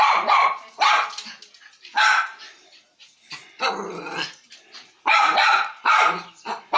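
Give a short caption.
Small dog barking repeatedly, in quick runs of three or four sharp barks with short pauses between them.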